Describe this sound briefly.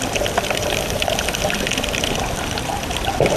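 Water sloshing and bubbling heard from underwater, muffled, with many scattered small clicks and ticks and a few louder swells.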